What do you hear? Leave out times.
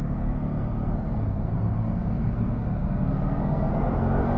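Ducati Multistrada 950's L-twin engine under way, pulling steadily.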